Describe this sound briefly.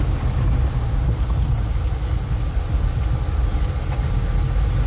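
Steady low rumble of a car's tyres on an unpaved dirt road, heard inside the cabin.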